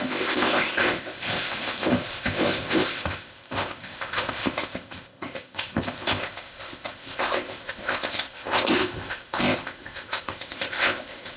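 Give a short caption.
Cardboard box and plastic bag rustling, crinkling and scraping as a footbath is unpacked.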